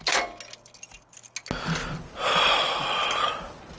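Unlocking a bicycle's frame lock by the rear wheel: a sharp metallic snap about a third of a second in as the lock springs open, then smaller clicks and keys jangling. Near the end comes a second or so of rustling as the bike is handled.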